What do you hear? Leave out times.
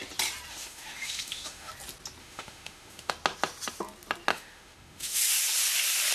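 Small dhela fish frying in hot mustard oil in a metal kadai. A few clicks and knocks of utensils come first.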